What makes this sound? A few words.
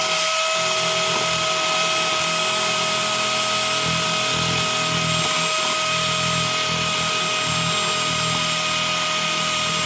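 power tool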